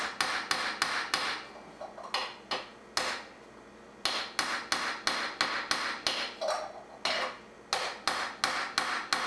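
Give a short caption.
Claw hammer tapping lightly on the rim of a cut-down aluminum drink can, working the lip in over an aluminum ring.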